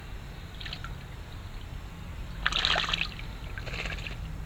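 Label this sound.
bird bathing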